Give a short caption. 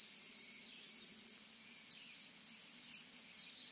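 Steady high-pitched chorus of insects, like crickets, with short high chirps repeating throughout.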